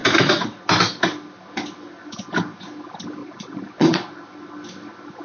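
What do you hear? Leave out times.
Computer keyboard typing and mouse clicking while entering values and picking points in CAD software.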